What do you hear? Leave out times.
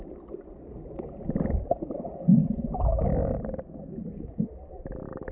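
Muffled underwater noise from a camera below the surface: irregular low rumbles and gurgles of moving water.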